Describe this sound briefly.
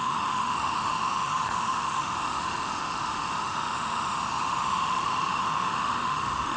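Turbo burn barrel, a 6.0 Powerstroke turbocharger blowing air into a wood-fired barrel furnace, running steadily under boost: a constant jet-like rush of air and flame.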